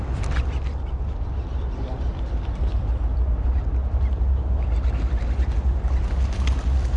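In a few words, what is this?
fish splash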